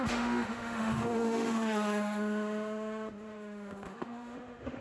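Rally car engine passing at speed. The note drops sharply just after the start, rises again about a second in as the car pulls hard, then holds and fades as it moves off, with a couple of sharp cracks near the end.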